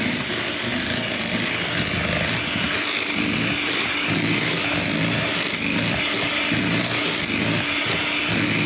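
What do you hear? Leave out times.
Electric hand mixer running, its beaters churning through cooked sweet potato mash in a ceramic bowl: a steady motor hum under an uneven churning noise. The beating is done to draw the stringy fibres out of the potatoes onto the beaters.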